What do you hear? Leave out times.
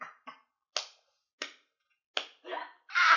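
A woman laughing hard in quick, rhythmic 'ha-ha' pulses.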